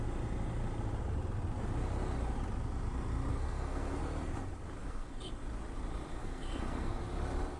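KTM 390 Adventure's single-cylinder engine pulling away from a near standstill and accelerating up the street.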